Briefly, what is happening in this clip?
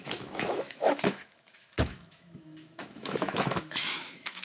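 Cardboard boxes of butter being set down and stacked one on another: a series of separate thunks and knocks with scuffing of the boxes between them.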